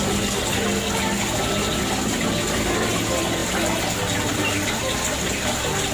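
Steady sound of running water, with a faint steady low hum under it.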